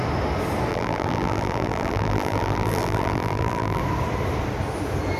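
Cabin noise of an MTR M-Train electric multiple unit in motion: a steady rumble of wheels and running gear on the track, with a faint steady whine through the middle.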